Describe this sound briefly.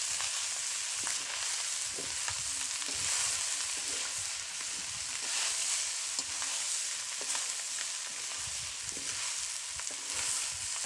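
Chicken masala and cooked basmati rice sizzling in oil in a kadai, stirred and scraped with a metal ladle.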